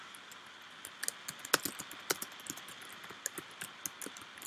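Computer keyboard typing: irregular key clicks, a few of them louder than the rest.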